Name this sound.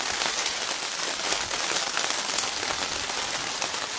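rain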